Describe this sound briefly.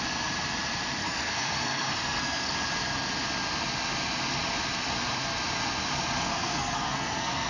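Wren 44 model turboprop turbine running on a ground test at low throttle, no more than about a quarter.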